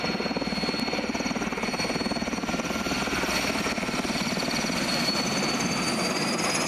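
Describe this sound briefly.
Sikorsky/Erickson S-64 Air-Crane firefighting helicopter hovering low over water with its snorkel down, its twin turbine engines and rotors running loud and steady.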